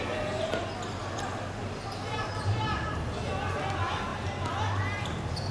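Players' voices calling out on an outdoor football court, with a few sharp thuds of the ball striking the hard pitch, over a steady low hum.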